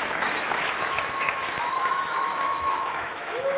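Theatre audience applauding, a dense and steady patter of many hands clapping.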